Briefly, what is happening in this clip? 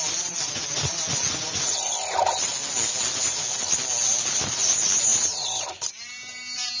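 Small cordless rotary tool with a thin cutting disc running and cutting into soft wood. Its high motor whine dips and climbs in pitch as the disc bites and frees, over a gritty cutting hiss.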